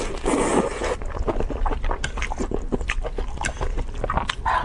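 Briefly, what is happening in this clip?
Close-miked eating of saucy stir-fried noodles: continuous wet chewing and clicky mouth smacks, with several louder slurps of noodle strands spread through, over a steady low hum.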